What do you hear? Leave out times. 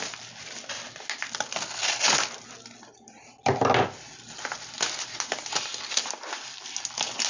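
A mailing envelope being torn open by hand, and the plastic wrapping of its contents crinkling as they are pulled out, in irregular bursts of tearing and rustling.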